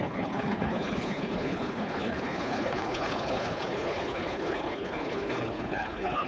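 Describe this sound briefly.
Train of a Custom Coasters International junior wooden roller coaster running steadily along its wooden track, with riders' voices over it.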